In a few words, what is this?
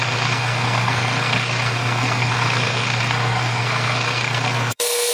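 metal lathe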